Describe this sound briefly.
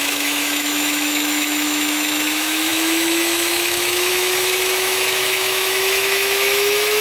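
Steinhaus Pro AG 900V variable-speed angle grinder running free, its whine rising slowly as the speed dial is turned up from minimum.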